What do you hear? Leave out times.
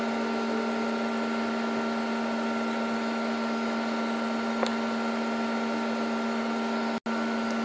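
Steady machine hum at an even level, with a few light clicks of metal parts being handled as a water pump is fitted to its housing.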